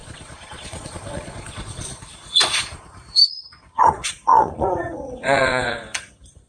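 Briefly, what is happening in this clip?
Baby macaque giving two sharp, high squeaks.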